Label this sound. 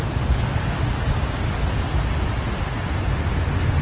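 insects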